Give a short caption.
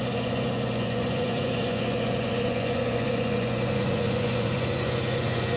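Heavy diesel truck engine labouring uphill in a low gear, a steady low drone at nearly constant pitch that grows steadily louder as a loaded multi-axle dump truck climbs toward and passes close by.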